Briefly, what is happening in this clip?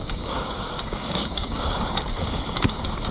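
Mountain bike descending a dirt forest trail at speed: wind rushing over the microphone and tyres on dirt and leaves, with constant small rattles and knocks from the bike over roots and bumps.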